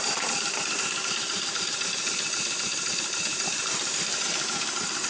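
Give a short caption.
Chassis of an LBSC Tich 3.5-inch gauge live steam locomotive running on compressed air, its cylinders driving the wheels and valve gear with a steady hiss. The hiss is air leaking from steam chests fitted without gaskets.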